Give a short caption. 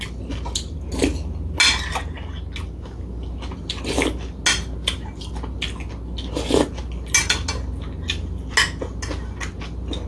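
Eating sounds: chewing, with a metal spoon clinking and scraping against a porcelain soup bowl in scattered clicks.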